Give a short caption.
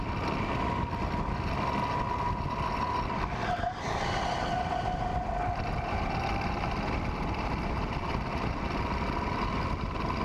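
Go-kart engine running hard on the track, over the rush of wind at the onboard microphone.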